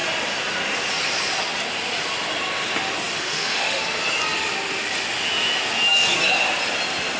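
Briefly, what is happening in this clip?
Indistinct voices over a steady hubbub, echoing in a large indoor hall.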